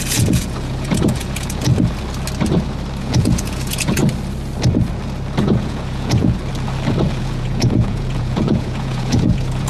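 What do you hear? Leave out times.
Inside a stopped car with the engine idling as a steady low hum.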